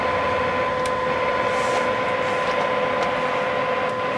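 Stryker SR955HPC CB radio's speaker reproducing a steady test tone over a bed of hiss, received from an RF generator's amplitude-modulated signal at −137 dBm, with the volume wide open and the noise blanker off. A very weak signal still comes through as a clear tone.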